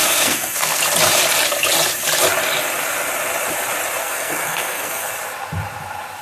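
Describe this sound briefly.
Bathroom faucet running into a small metal tub in the sink, filling it with soapy, foaming bath water.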